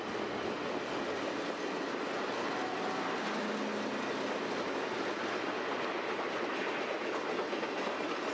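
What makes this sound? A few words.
train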